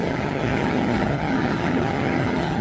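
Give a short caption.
Wind buffeting a camcorder microphone on a ship's open deck, a dense, uneven low rumble.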